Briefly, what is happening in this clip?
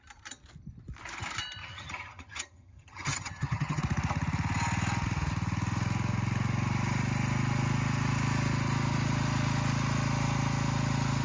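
Small engine of a homemade drift cart being started.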